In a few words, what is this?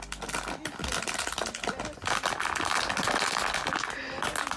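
plastic bag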